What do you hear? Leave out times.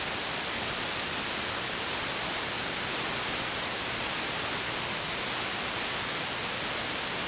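Steady static hiss from an SDRplay RSP1 receiver in AM mode on the 125.575 MHz aircraft band channel with no transmission: the dead air between air traffic control calls.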